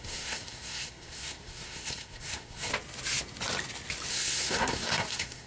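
A cloth rubbing and wiping over paper, wiping excess decoupage glue from the edge of Tyvek freshly glued onto a manila envelope. There are soft rustles throughout, a brief stronger rub about four seconds in, and a single sharp knock on the tabletop about four and a half seconds in.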